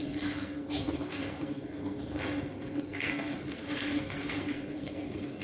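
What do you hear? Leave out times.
Popcorn crunching and rustling.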